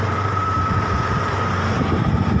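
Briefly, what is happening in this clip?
Heavy crane's engine running steadily.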